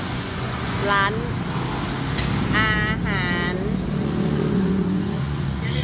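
Street traffic passing close by: a steady low rumble of car and motorcycle engines, with one engine note standing out and growing louder for about a second and a half, about four seconds in.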